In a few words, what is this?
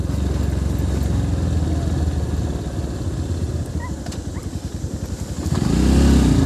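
motorcycle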